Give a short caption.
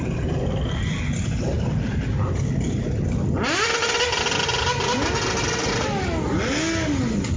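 Many motorcycle, scooter and quad engines idling and revving together as a column of riders moves off, with people talking.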